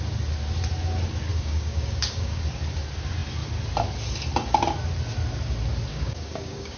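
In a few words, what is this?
frying onions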